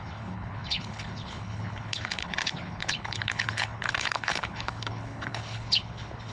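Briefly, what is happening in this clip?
Hands pressing loose potting soil around a seedling and handling plastic nursery pots.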